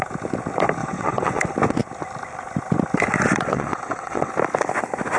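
Irregular clicks and knocks of objects being handled close to the microphone, a spray can and a small plastic model car body, with no steady spray hiss.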